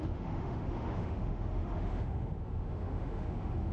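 Steady low rumble of a car's tyre and engine noise, heard from inside the cabin while driving, with a faint steady hum running through it.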